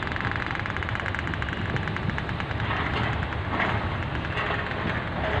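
Diesel engine of a rail work locomotive running steadily with a fast, even beat as the work train rolls along the track.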